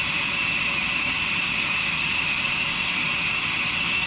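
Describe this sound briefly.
Brazing torch flame running with a steady rushing roar and a high whistle that briefly dips in pitch a few times, as it heats a copper refrigerant line to braze in an access fitting.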